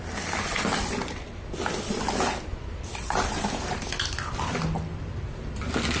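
Small plastic toy kitchen pieces clattering and rattling against each other as they are swept up by hand, in four separate bursts.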